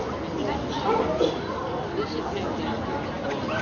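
A dog barking over the chatter of a ringside crowd.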